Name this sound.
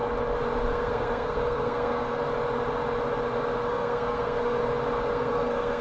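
fan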